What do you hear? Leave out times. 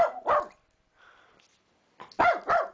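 Small dog barking in an agitated fit.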